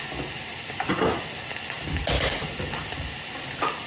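Onion and garlic sizzling in oil in pans on a gas stove, a faint steady hiss. Over it, a few sharp knocks and clatters of a jar and cup being handled as raw rice is fetched, the loudest a brief dry rattle about two and a half seconds in.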